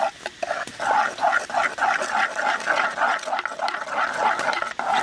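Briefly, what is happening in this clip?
A utensil beating egg and flour in a dark pot.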